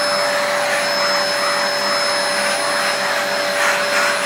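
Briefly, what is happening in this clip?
Vacuum cleaner running with a steady motor whine while its nozzle is worked over a cat's fur.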